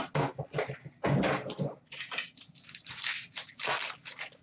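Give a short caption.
Upper Deck SP Authentic hockey card box and its foil packs being opened by hand: a run of irregular crinkles and rips.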